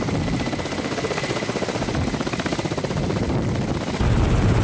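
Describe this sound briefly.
Ka-52 attack helicopter's coaxial rotors and turbine engines running steadily, on the ground and in low flight.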